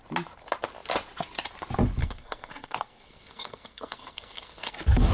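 Small cardboard box being opened and a plastic bag of toy parts crinkling in the hands, with many sharp clicks and crackles. Near the end a loud low thump and rumble comes in.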